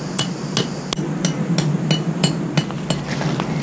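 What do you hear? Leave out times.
Sharp knocks while a canvas swag tent is pitched.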